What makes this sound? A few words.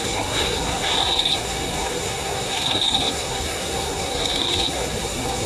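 bird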